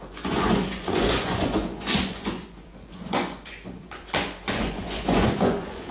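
A knife cutting through packing tape and cardboard along the top of a box: a series of short scraping, tearing strokes, roughly one a second.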